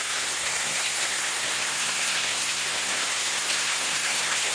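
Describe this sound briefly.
Steady rain falling on wet concrete and puddles, mixed with the rush of runoff water spilling down a small flight of stone steps.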